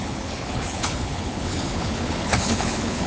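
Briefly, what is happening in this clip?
Automatic three-side-seal sachet filling and packing machine running.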